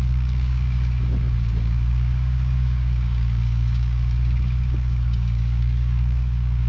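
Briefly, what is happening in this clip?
Ford 8N tractor's four-cylinder engine running at a steady speed.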